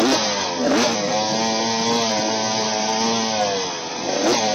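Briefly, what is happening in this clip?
Honda CR125 two-stroke dirt bike engine ridden hard on a trail, its pitch climbing and dropping back again and again as the rider works the throttle.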